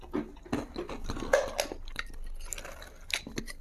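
A small potato-snack can being handled and opened by hand: irregular small clicks, taps and scrapes from its lid, with some crunchy chewing mixed in.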